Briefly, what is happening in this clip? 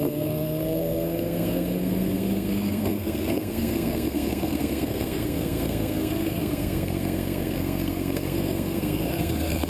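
Sport motorcycle engine slowing down from high speed.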